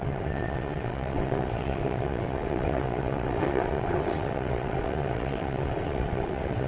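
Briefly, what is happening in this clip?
Mumbai Metro train running between stations, heard from inside the car: a steady rumble with a few faint clicks.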